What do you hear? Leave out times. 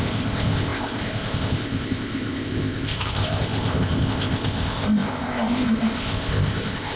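Petrol walk-behind lawn mower engine running steadily under load as it cuts through long, thick grass, its pitch wavering slightly as the load changes.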